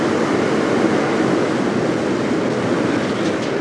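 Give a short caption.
Steady rumble of a jet aircraft in flight, an even unbroken noise with no change in pitch.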